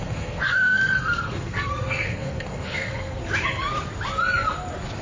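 A little dog whimpering and yelping in about five high, pitched calls that each rise and fall, the first and longest starting about half a second in.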